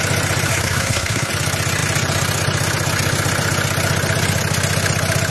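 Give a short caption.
Daihatsu Taft engine idling steadily.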